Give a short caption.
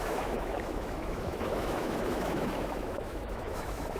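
Seawater swishing and sloshing steadily around a person's legs as they wade through it.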